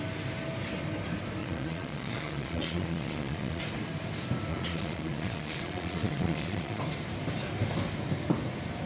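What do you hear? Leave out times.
Moving electric commuter train heard from inside the carriage: a steady rumble of wheels on rails with scattered short clicks and knocks from the wheels over the track.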